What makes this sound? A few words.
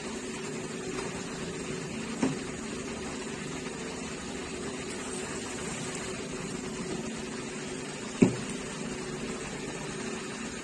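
labelling machine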